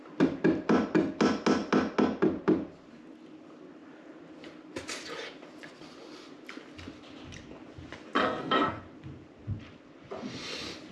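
A spatula knocking against a metal cooking pot, about a dozen quick knocks in just over two seconds, then quieter scraping and stirring in the pot, with one louder scrape later on. The pot holds sticky, foaming honeycomb mixture just after the bicarbonate of soda went in.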